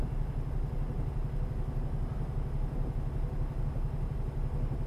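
Mercedes-Benz Antos 1824 lorry's six-cylinder diesel idling steadily while the truck waits, a constant low hum with no revving.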